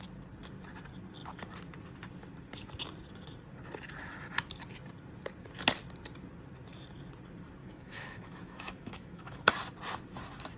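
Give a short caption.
A cardboard perfume box and its folding paperboard insert being handled and opened by hand: scattered light scrapes, rustles and sharp little clicks, in clusters rather than steadily, over a faint steady low hum.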